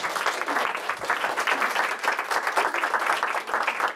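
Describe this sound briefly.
Audience applauding.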